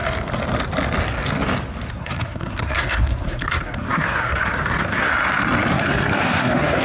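Skateboard wheels rolling and rumbling over rough asphalt, with a few sharp clicks and knocks in the first half. The rolling noise grows louder past the middle.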